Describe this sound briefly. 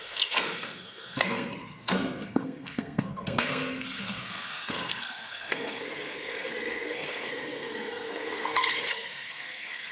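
Automatic bagging machine and bagged metal parts being handled: sharp clinks and knocks of metal plates in plastic bags.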